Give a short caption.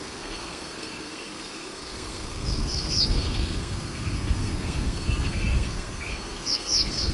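Birds calling.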